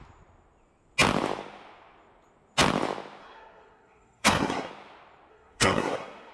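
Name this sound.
gunshot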